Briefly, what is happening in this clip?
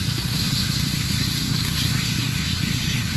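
Steady outdoor ambience.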